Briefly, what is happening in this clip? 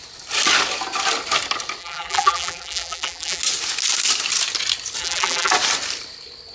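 Irregular bursts of crinkling and rustling, as of things being handled, over a faint steady high tone.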